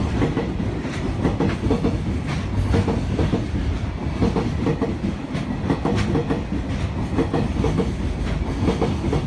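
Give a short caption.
EH500 electric locomotive hauling a long container freight train past at speed.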